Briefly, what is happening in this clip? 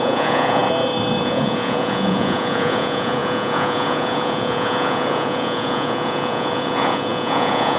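Fire engine pump running with a steady drone and constant whine, feeding hose lines at a structure fire, with the hiss of water streams.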